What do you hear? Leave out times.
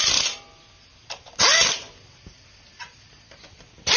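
Cordless screwdriver driving the clutch-cover bolts on a Bajaj CT100 motorcycle engine.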